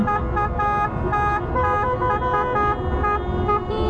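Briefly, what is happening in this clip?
Car horns honking in celebration, several at once, in a rhythmic pattern of short toots at more than one pitch over steady street noise.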